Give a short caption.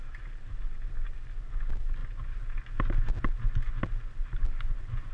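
Mountain bike ridden over a rocky dirt single track, heard through a camera mounted on the rider or bike: a steady low rumble of vibration and air on the microphone, with frequent knocks and rattles as the tyres hit rocks.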